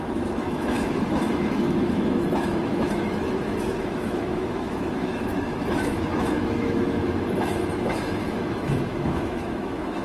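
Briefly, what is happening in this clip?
Passenger coaches of a departing train rolling past, the wheels clicking irregularly over rail joints under a steady rolling rumble.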